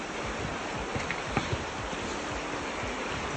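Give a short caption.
Wind gusting over the microphone, with irregular low buffeting above a steady rushing hiss. A few sharp clicks are scattered through it.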